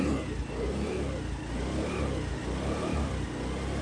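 Honda Dio 125 scooter's single-cylinder four-stroke engine running, heard close to its exhaust muffler, the note swelling and easing a few times. A smooth exhaust sound.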